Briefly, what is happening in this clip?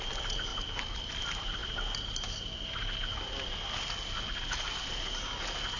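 Night swamp ambience: a steady high cricket trill throughout, with scattered short animal calls and small clicks and drips of water over it.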